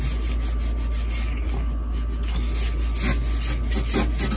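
Sharpie felt-tip marker drawing on a large sheet of drawing paper: soft, irregular scratchy strokes that get a little stronger about three seconds in, over a faint steady hum.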